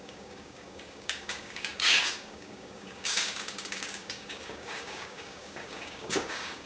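Nylon zip ties being pulled tight around bundled e-bike wiring: a short loud rasp, then a rapid ratcheting zip lasting about a second a little before the middle, among light clicks and rustles of the cables being handled.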